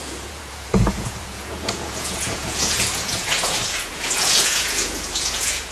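Gloved hands kneading and squeezing wet, rehydrated straw-tempered clay in a plastic tub: soft, irregular wet squelching. A single sharp knock comes about half a second in.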